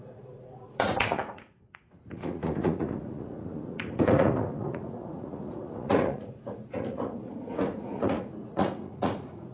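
Pool break made with a 25-ounce Rage heavy break jump cue with a phenolic tip: a loud crack as the cue strikes and the rack scatters about a second in, then balls clacking against each other and off the cushions for several seconds.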